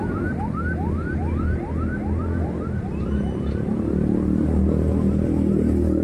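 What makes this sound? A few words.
traffic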